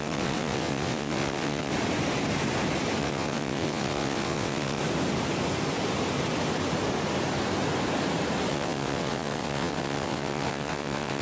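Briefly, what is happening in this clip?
Waterfall's white water rushing steadily down a rocky cascade, an even unbroken noise.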